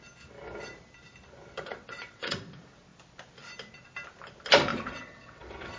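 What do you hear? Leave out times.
Metal parts clinking, knocking and scraping against each other as a CVT pulley is handled and fitted onto a gearbox shaft.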